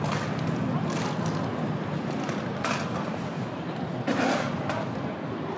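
City street ambience on a pedestrian path: a steady low hum with faint background chatter, broken by four sharp clacks, the last a little longer and scraping.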